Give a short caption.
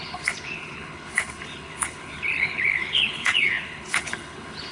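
Cleaver chopping through cucumber onto a wooden cutting board, sharp knocks at uneven intervals. Birds chirp in the background between the cuts.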